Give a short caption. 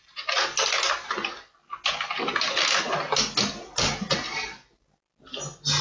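Computer keyboard typing: irregular key clicks, some single and some in quick clusters.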